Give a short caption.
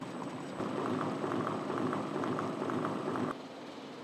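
Car assembly plant ambience: a steady machinery hum.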